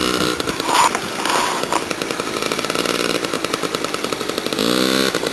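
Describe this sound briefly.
Small child's dirt bike engine running with a high, buzzy note, revving up and down over and over as the bike rides around.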